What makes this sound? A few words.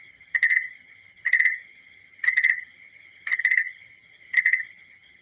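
wooden frog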